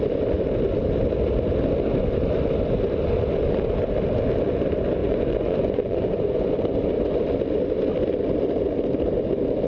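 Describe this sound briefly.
Skateboard wheels rolling over an asphalt street: a loud, steady rumble.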